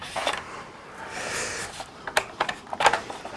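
Light plastic clicks and taps from a Hasbro Vintage Collection X-Wing toy being handled and pressed together during assembly, with a soft rustle a little before the middle.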